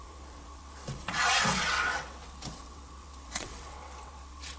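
Kitchen utensils and dishes handled: a short scrape of about a second with small knocks around it, then a few single sharp clicks.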